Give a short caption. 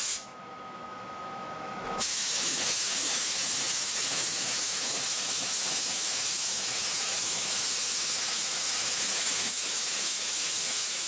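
Air-powered gravity-feed paint spray gun hissing steadily as it sprays paint.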